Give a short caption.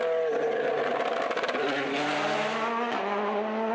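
Rally car engine driven hard through the gears, its pitch climbing under acceleration and dropping back at each gear change several times.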